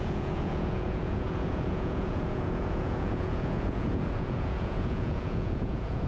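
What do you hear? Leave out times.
Steady wind noise on the microphone of a moving motorcycle, with the motorcycle's engine running and road traffic around it.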